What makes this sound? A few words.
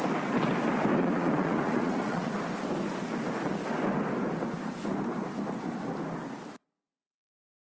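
thunder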